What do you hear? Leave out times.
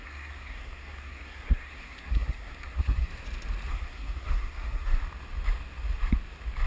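Wind gusting on the microphone, with a faint, steady high whine from the electric motor of a FunJet RC model jet flying some way off.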